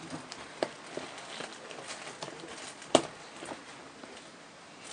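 Latex rubber garment being handled, with soft rustling and a few small clicks. About three seconds in, one sharp loud snap as a metal press-stud on a red-trimmed latex flap is worked.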